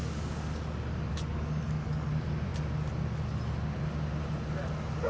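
Steady low hum of an idling motor vehicle engine, with a few faint clicks.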